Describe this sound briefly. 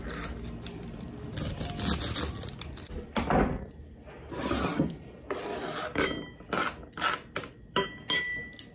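Kitchen knife peeling and cutting an onion on a plastic cutting board: rubbing and scraping of the papery skin coming off.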